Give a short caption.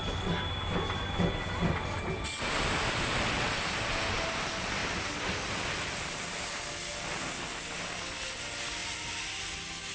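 C58 steam locomotive pulling away.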